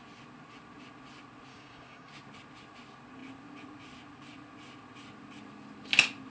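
Paintbrush dabbing and stroking acrylic paint onto felt: faint, repeated scratchy brush strokes. One sharp tap or click about two-thirds of the way through stands out above them.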